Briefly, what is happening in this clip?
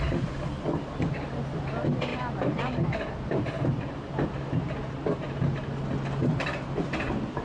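Alpine coaster sled running along its rail track, a steady rolling hum with frequent clicks and rattles from the wheels and sled.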